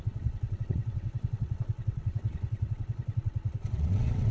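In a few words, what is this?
golf cart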